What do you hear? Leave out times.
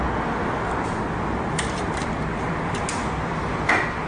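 Steady background noise with a few light clicks of an insulated hand tool working at the microwave's high-voltage capacitor.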